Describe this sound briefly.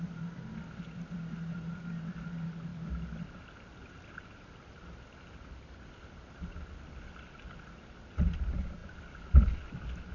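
A small sailboat under way: water washing along the hull.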